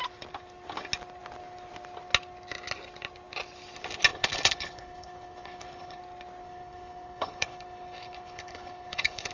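A paper sticker sheet crinkling and rustling in short bursts, with scattered clicks and taps on hard plastic as decals are peeled off and pressed onto a toy aircraft carrier's deck. A faint steady hum runs underneath.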